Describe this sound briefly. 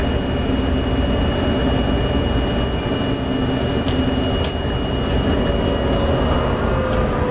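Cabin noise aboard a 2011 New Flyer D60LFR articulated diesel bus cruising on a freeway: the steady drone of its Cummins ISL9 diesel engine and Allison B500R transmission mixed with tyre and road rumble, with a steady high whine.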